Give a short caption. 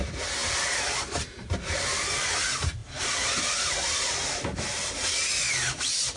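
Hands rubbing a silkscreen transfer flat against a glass window pane, pressing it down so it sticks.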